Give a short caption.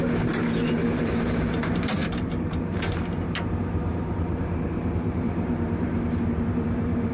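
Freightliner work truck's diesel engine idling steadily.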